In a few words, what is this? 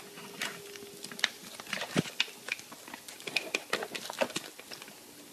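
phone handling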